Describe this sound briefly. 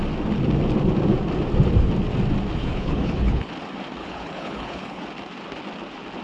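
Thunder rumbling over the steady hiss of heavy rain.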